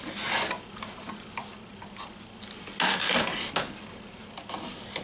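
Pocket-knife blade prying and scraping under an LCD panel to break it free of the adhesive holding it to a circuit board. It comes in short scratchy bursts with small clicks between: one at the start and the loudest about three seconds in.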